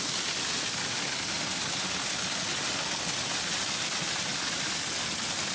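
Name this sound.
waterfall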